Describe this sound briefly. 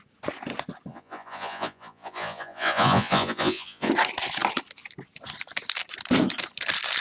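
Plastic and foil wrapping of a trading card box and pack being crinkled and torn open by hand.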